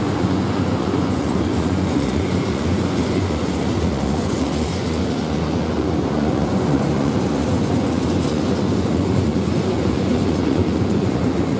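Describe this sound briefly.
Train of Eaos open freight wagons rolling past close by. A steady, loud rumble with rapid clattering from the wheels on the rails.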